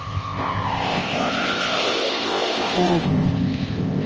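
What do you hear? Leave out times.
Demolition derby cars' engines revving hard, the pitch climbing and falling again and again, with scattered sharp knocks.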